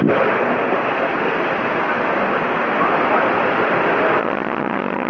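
Steady hiss of an open radio communications line, with one short click about a quarter second in.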